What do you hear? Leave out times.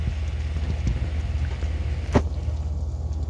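Butternut squash cubes sizzling in their juices in a glass baking dish in a hot oven: a steady fine crackle over a low steady hum.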